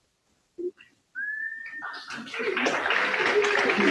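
A single short whistle that rises slightly and then holds, followed by the noise of a crowd building up.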